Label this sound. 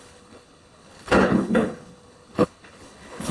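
metal car parts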